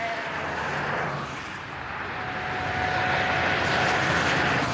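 Highway traffic: a passing vehicle's noise swells to its loudest about four seconds in, then eases off near the end.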